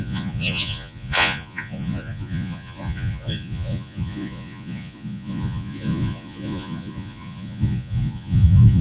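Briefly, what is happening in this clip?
An insect chirping steadily.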